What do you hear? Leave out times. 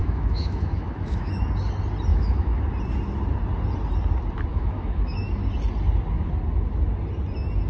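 Wild birds chirping and calling in short bursts.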